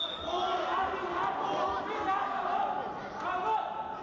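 A short, high whistle blast at the start, then a futsal ball being kicked and bouncing on the hard court, echoing in a large sports hall, with voices calling throughout.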